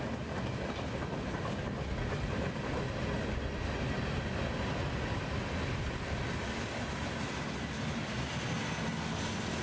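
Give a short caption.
Freight cars of a long CN freight train rolling steadily past at about 19 mph, a continuous loud rumble of wheels on rail.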